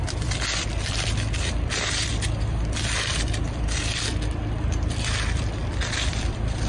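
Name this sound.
plastic wrap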